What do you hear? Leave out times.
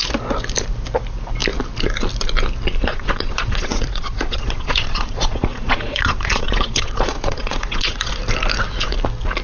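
Close-up eating sounds of sea snails: wet chewing, biting and crunching with many quick mouth clicks and smacks, continuous throughout. A low steady hum runs underneath.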